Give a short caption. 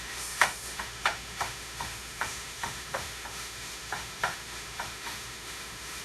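Diced chicken browning and sizzling in a skillet, with a wooden spoon stirring it and knocking against the pan in irregular clicks.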